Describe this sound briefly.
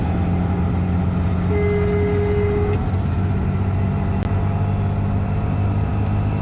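A motor vehicle's engine running steadily while riding, over road noise.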